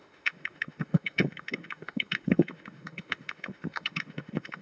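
Computer keyboard keys tapped in quick, irregular succession, as lines of code are tabbed in one after another.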